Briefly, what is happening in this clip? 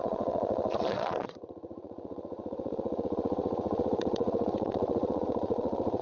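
Suzuki DR-Z400S's single-cylinder four-stroke engine running as the bike is ridden over rough trail, with scattered sharp rattles.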